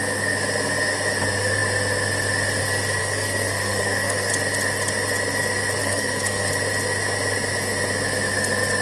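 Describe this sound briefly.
Electric pottery wheel motor running steadily, a low hum under a high whine, as the wheel spins at speed for centering clay.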